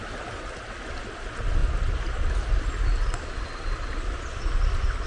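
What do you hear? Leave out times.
Small forest brook babbling over stones.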